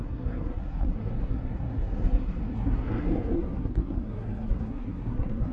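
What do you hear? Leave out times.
Several street stock speedway cars' engines running on track, their notes rising several times as the cars accelerate.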